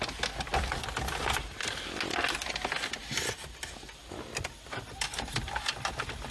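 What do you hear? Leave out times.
Hands working in a car's centre console, handling plastic interior trim and a loose cable: irregular clicks, small knocks and rustling.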